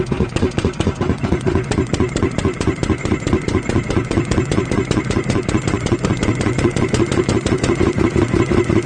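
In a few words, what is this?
stationary engine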